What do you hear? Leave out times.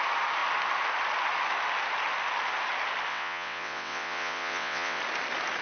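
A crowd applauding: a steady wash of clapping.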